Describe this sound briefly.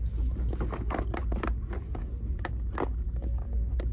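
Irregular light clacks and taps of small cardboard lipstick boxes being handled against a clear acrylic display shelf, about a dozen knocks, over a steady low hum.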